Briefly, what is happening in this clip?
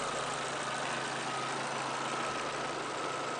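A 2011 Chevrolet Tornado's four-cylinder engine idling steadily, heard from the open engine bay.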